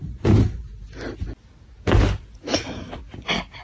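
Two dull thumps about a second and a half apart, with fainter knocks between them.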